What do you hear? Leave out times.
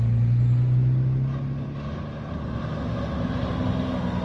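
Heavy diesel trucks driving past one after another, engines running under load with tyre and road noise.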